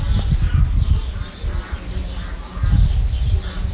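Birds chirping over and over in short, high calls, with low rumbling thumps on the phone's microphone.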